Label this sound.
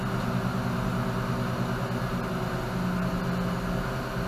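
machine hum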